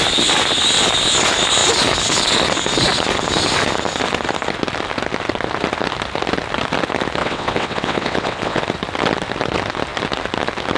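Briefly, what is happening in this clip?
Rain pattering on tent fabric: a dense, steady spatter of drops.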